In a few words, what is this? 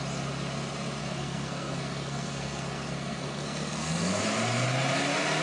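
car engine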